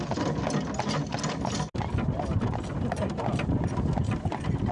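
A horse's hooves clip-clopping steadily on a paved lane as it pulls the cart, over the low rumble of the cart's wheels. The sound breaks off briefly about two seconds in.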